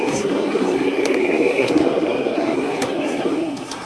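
Electric motor and gear drivetrain of a 1:10 scale RC rock crawler whining under load as it climbs over rubble, the pitch wavering up and down with the throttle. It dies away near the end, with a few faint clicks along the way.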